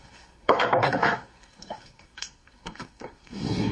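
Dishes and cutlery in a kitchen clattering and clinking. There is a loud clatter a little under a second in, then a few scattered light clinks, and a soft rushing swell near the end.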